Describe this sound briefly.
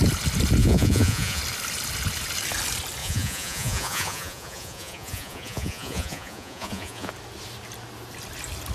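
Water from a garden hose pouring and splashing into a pond lined with plastic liner, a steady trickling hiss.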